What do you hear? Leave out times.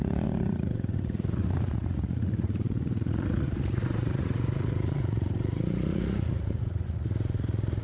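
Dirt bike engine running close up, its revs rising and falling over and over as the bike works along a muddy trail.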